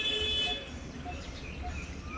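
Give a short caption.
Outdoor ambience with faint bird chirps.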